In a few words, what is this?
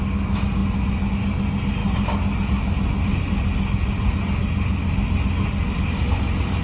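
pickup engine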